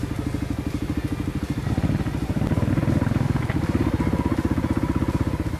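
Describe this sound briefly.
Kawasaki KLX250S dual-sport motorcycle's single-cylinder four-stroke engine running at low revs, a quick, even beat of firing pulses.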